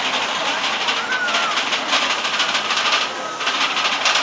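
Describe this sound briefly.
Vekoma mine-train roller coaster running on its track: a steady rushing noise with irregular wheel clatter.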